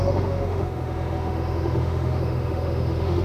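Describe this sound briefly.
JCB 3DX backhoe loader's diesel engine running under load, rising and falling in pitch as the machine shoves and lifts a large uprooted dry tree. There are a few sharp knocks along the way.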